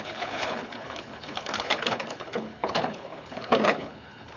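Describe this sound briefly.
Clear plastic blister trays crinkling and clacking as they are lifted and shifted by hand.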